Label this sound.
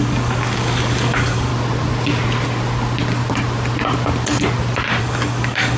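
chainsaw parts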